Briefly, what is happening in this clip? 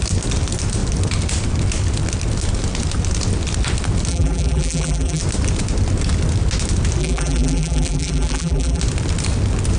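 Wood fire crackling, with irregular sharp crackles scattered over a steady low rumble of burning.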